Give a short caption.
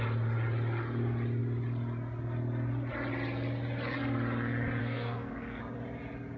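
Single-engine propeller aerobatic plane flying a display.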